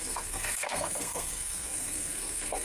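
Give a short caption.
Chicken sizzling in a pan while a steel spoon stirs through it as soy sauce and tomato ketchup are mixed in.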